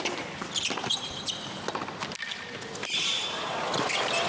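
Tennis ball struck by rackets and bouncing on a hard court during a serve and baseline rally: sharp pops every second or so, with short squeaks of shoes on the court.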